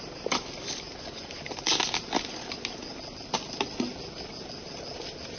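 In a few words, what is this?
snapping sticks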